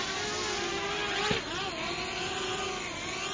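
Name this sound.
drone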